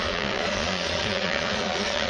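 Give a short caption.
Diesel pickup truck engine under heavy load, pulling a weight-transfer sled; the revs hold nearly steady.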